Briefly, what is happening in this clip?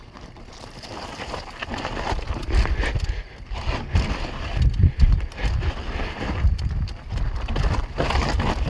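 Mountain bike descending a steep, rocky trail: tyres crunching and clattering over loose stones, with knocks and rattles from the bike and a low wind rumble on the helmet microphone.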